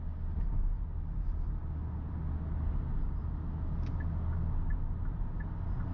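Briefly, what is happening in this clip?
Steady low drone of engine, tyre and road noise inside the cabin of a Kia Sorento hybrid with a 1.6-litre turbocharged four-cylinder petrol engine, cruising at motorway speed.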